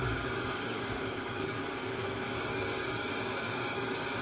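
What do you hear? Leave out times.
Embossing heat tool running steadily, blowing hot air with a faint hum, to melt heat-activated adhesive powder on stamped paper.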